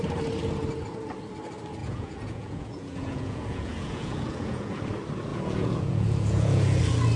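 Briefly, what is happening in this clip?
Electric tricycle running, heard inside its cab: steady road and rattle noise.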